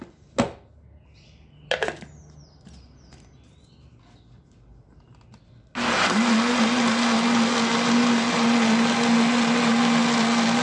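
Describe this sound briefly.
A few short knocks and clicks.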